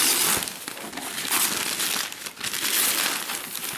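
Tissue paper crinkling and rustling as it is pulled and crumpled out of a cardboard box, in several loud surges.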